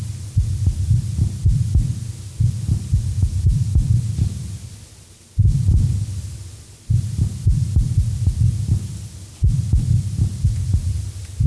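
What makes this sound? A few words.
pulse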